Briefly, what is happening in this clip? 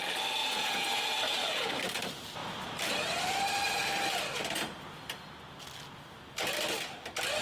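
Electric trailer winch motor whining under load as it reels in its cable to drag a truck up onto the trailer. It runs in stop-start pulls.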